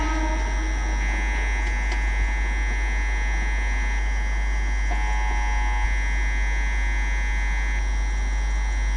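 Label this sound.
hum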